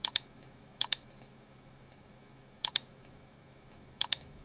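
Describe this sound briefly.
Computer mouse button clicking, faint.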